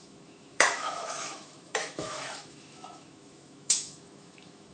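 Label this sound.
spoon and pan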